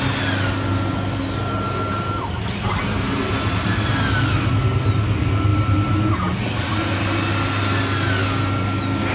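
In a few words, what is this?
CNC machine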